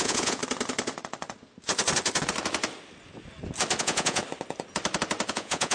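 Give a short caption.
Machine guns on a patrol boat firing long bursts of automatic fire, one burst after another with short pauses between.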